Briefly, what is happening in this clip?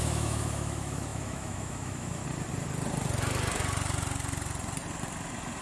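Scania R580 V8 heavy truck engines hauling lowboy trailers.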